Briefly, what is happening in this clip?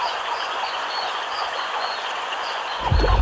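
Rainforest ambience of frogs and insects fading in, with a steady high trill and repeated chirps over a hiss.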